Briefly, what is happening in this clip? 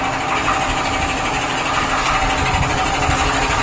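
A machine running steadily, a constant mechanical hum and whirr, with a few faint knocks and clicks.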